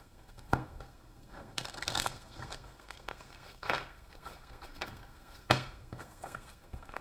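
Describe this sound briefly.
Tarot deck being shuffled by hand: irregular short flicks and rustles of the cards.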